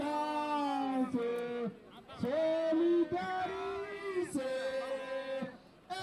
La Chapelle, Paris, France - hymne des sans papiers et des réfugiés
demonstration & talks following the intervention of the police against the migrants rue Pajol.